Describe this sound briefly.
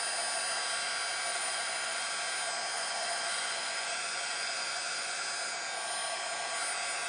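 Craft embossing heat gun blowing steadily while melting embossing powder on the tag, a steady whir with a faint even whine from its fan motor.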